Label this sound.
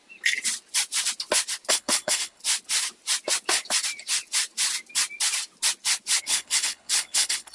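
rubbing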